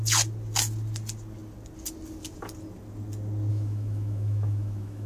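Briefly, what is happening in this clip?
Masking tape pulled off a roll and torn into strips: several short, sharp rips, with a low steady hum underneath.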